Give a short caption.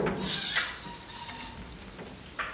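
Emperor tamarins calling.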